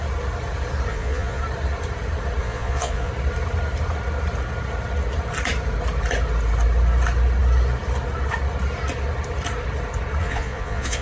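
Belgian Groenendael shepherd dog chewing a raw chicken frame: scattered sharp cracks of bone being crunched, the two loudest close together about halfway through, over a steady low hum.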